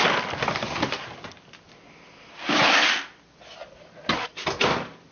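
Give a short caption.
A plastic scoop digging into dry chicken feed and pouring it into a bucket.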